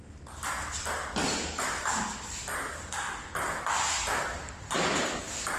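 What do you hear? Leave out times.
Table tennis rally: the ball clicks back and forth between paddles and the table in a quick, irregular run of sharp pings, ringing in a large, echoing hall.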